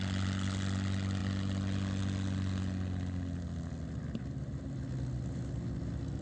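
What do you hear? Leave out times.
WWII fighter's piston aero engine on a ground run test, turning its propeller at a steady, fairly high power setting.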